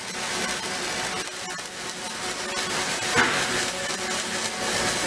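Robotic MIG welding arc crackling steadily as the robot's wire-fed torch lays a weld, a dense, continuous spatter crackle.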